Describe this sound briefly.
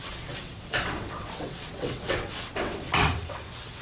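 Hand plastering.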